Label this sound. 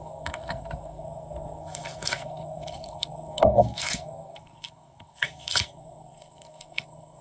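slime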